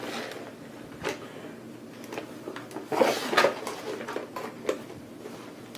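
Hands handling plastic and cardboard toy packaging while working at the plastic ties that hold a small item in the box: scattered clicks and rustles, with a louder flurry about three seconds in.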